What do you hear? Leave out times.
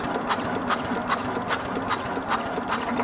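Diesel fuel injector nozzle of a Usha single-cylinder diesel engine, held outside the engine on its fuel line and spraying as the engine turns.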